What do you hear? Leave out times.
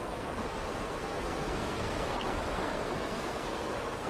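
River whitewater rapids rushing steadily around an inflatable raft.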